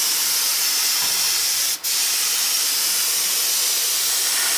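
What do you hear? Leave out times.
Air-powered side-cup spray gun hissing steadily as it sprays rust conversion paint. The spray runs in long stretches.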